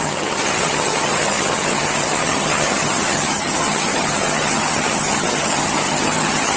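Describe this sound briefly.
Torrential rain pouring down steadily, splashing into the standing water of a flooded dirt courtyard, an even, unbroken hiss.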